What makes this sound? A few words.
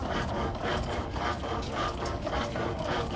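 hit-and-miss engine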